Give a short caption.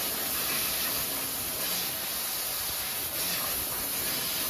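Laser tube cutting machine working a steel tube in its rotary chuck.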